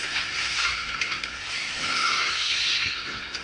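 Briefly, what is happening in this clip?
Hissing factory noise on a motorcycle engine assembly line, rising and falling.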